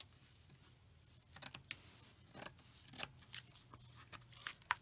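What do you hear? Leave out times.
Fabric scissors snipping through cotton quilt fabric as blocks are trimmed: many short, crisp cuts at an irregular pace.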